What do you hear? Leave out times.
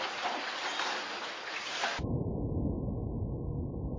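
Steady rushing and splashing of water around a rowed boat under a cave roof.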